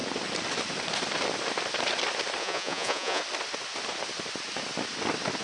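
Steady rushing of the flood-swollen Shimanto River, a muddy torrent after a typhoon, overlaid with crackling wind buffeting the microphone.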